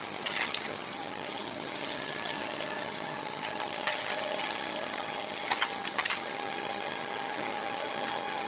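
Heavy machinery running steadily with a faint whine, broken by a few sharp cracks of splintering wood, the loudest cluster about five and a half seconds in.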